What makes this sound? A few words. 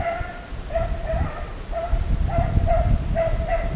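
dog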